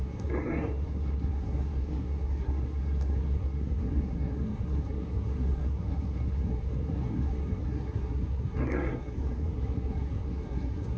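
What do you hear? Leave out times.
Commuter train's horn sounding a series of blasts over the steady low rumble of the moving train: one long blast.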